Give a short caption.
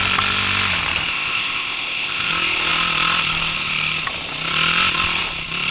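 Dirt bike engine being ridden hard, its pitch rising and falling over and over as the throttle opens and closes.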